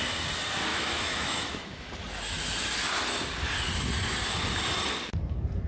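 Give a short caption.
Wind blowing across the camera microphone outdoors: a steady rushing noise with a low rumble.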